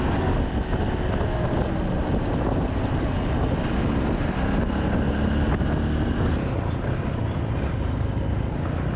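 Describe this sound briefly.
Honda CRF150L's single-cylinder four-stroke engine running under way, steady.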